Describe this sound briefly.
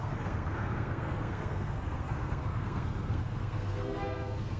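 Diesel engines of two GE freight locomotives, an ES44DC leading and a Dash 9-44CWL trailing, running as the train approaches, a steady low rumble.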